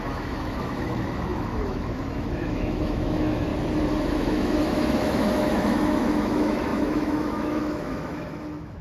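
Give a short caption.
A train moving through the station: its running noise and a steady hum build up to a peak.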